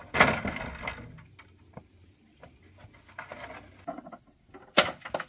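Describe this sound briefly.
An insect's steady high-pitched drone.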